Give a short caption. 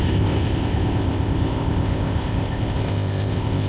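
Can-Am ATV engine running at a steady, unchanging speed.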